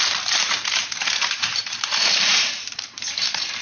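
Thin plastic LEGO parts bag crinkling as it is torn open and handled, with small plastic bricks spilling out and clicking onto a table. The loudest crinkle comes about two seconds in.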